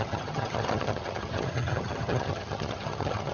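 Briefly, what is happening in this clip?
Rain falling on a car's roof and windows, heard from inside the cabin: a steady hiss with many small drop ticks.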